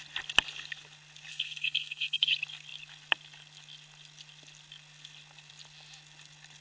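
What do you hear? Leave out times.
Speargun firing underwater.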